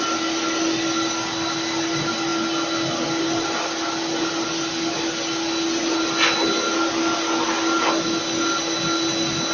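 Pet groomer's high-velocity blow dryer running steadily: a constant motor whine with a low hum.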